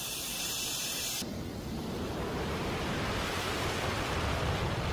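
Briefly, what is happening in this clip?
FA-50 light combat aircraft's turbofan jet engine running on the ground: a steady rushing noise with a thin high whine at times.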